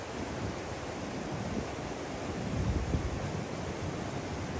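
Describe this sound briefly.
Whitewater of a swollen mountain creek rushing and churning over boulders, a steady full roar, with uneven low rumbles of wind buffeting the microphone.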